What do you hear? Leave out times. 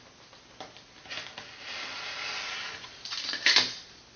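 Craft knife drawn through foam core board on a cutting mat.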